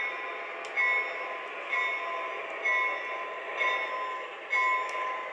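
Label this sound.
model train sound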